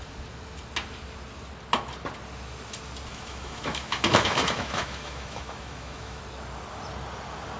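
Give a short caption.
Building demolition by heavy machinery: sharp knocks and cracks of brick and wood being broken and dropped.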